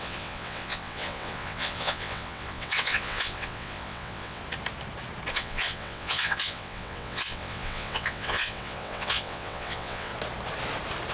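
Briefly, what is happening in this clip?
Folding tripod camp stool being assembled by hand: its metal legs click and knock in a string of sharp, separate taps.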